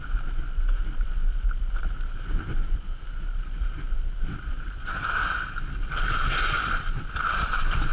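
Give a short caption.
Wind rushing over a GoPro's microphone as a skier glides downhill, with skis hissing on the snow.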